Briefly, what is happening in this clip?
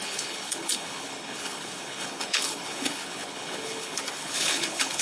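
Phone handling noise: faint rubbing with a few sharp clicks.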